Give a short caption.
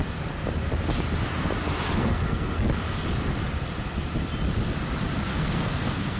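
Traffic noise heard from a moving motorbike in dense city traffic: a steady low rumble of engines.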